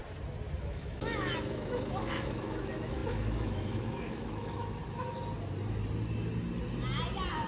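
Street traffic: a car's engine runs close by as a steady low rumble. Short high chirps come through twice, about a second in and near the end.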